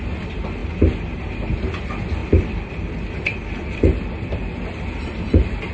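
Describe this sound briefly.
Aging household dishwasher running.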